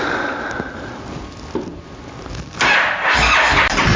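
2017 Honda Fury's 1312 cc V-twin cold-starting through Cobra aftermarket swept pipes. The electric starter cranks a little under three seconds in, and about a second later the engine catches and settles into a loud, steady idle.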